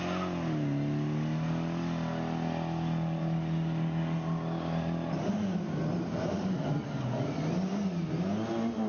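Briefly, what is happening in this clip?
Škoda Favorit rally car engine driven hard, revving up and dropping back over and over through gear changes and corners as it passes. It is loud throughout.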